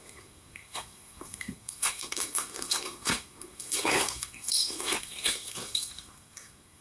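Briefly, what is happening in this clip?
A large mass of mixed slime being kneaded and stretched by hand.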